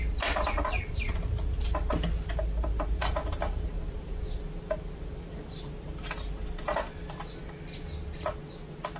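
Scattered light clicks and taps of a small glass jar and wooden craft sticks being handled and set down on a cutting mat, the sharpest knock about half a second in.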